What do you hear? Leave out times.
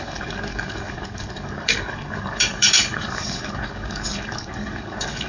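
Metal forks and spoons clinking and scraping against a stainless steel pot and a metal tray as noodles are served and eaten, in scattered light clicks.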